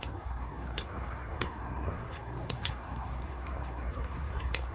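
Wood campfire crackling with scattered sharp pops, the loudest near the end, over a low steady rumble, while a person chews a mouthful of food.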